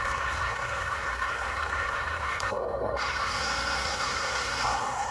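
Electric motors and gearboxes of a Huina 1592 remote-control excavator whining steadily as the arm and bucket dig into packed sand, with a short break about halfway and a change of tone near the end.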